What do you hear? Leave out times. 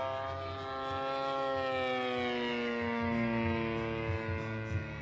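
DA-120 twin-cylinder gasoline engine of a large aerobatic RC plane running at high throttle in flight.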